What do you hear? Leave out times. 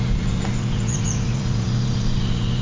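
Small birds singing, with many short high chirps repeating throughout, over a steady low hum.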